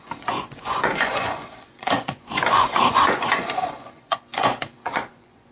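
Tecumseh four-stroke flathead engine being turned over slowly by hand to bring it onto the compression stroke: scattered mechanical clicks and rubbing, with a few sharper clicks in the second half, stopping about five seconds in.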